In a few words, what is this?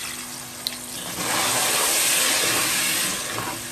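water pouring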